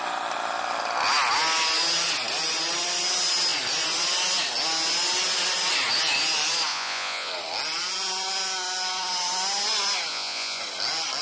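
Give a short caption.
HPI Baja RC car's 28.5cc two-stroke petrol engine revving up and down as the car is driven.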